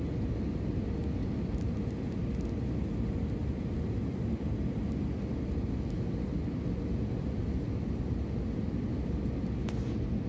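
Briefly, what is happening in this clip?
Jet airliner cabin noise heard from a window seat over the wing during the descent to land: a steady, loud rumble of engines and airflow with a faint steady hum.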